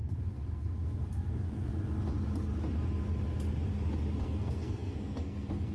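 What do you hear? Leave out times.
GE diesel-electric locomotive (Thai GEA class, No. 4535) approaching at the head of an express train: a low rumble that slowly grows louder.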